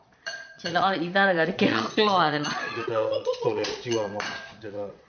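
A metal spoon clinking and scraping against a ceramic bowl as a salad is tossed, with repeated sharp clinks. A man's voice talks over it.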